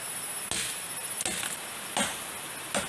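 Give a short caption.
Chopping wood with a blade.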